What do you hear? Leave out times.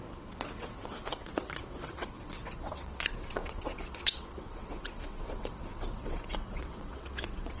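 Close-miked chewing and biting of food.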